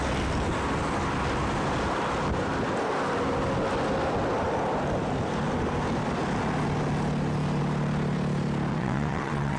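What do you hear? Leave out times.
Constant loud road traffic on a highway close by.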